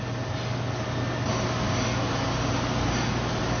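Steady mechanical hum and hiss, growing slightly louder over the first couple of seconds, then holding.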